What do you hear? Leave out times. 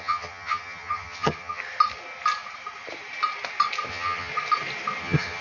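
A small metal bell on livestock jingling in quick, irregular clinks as the animals move about, with a few scattered knocks among them.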